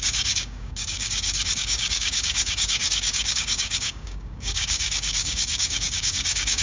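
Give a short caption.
Staedtler 2B pencil graphite being sanded to a needle point on a sandpaper block, the pencil twisted as it goes.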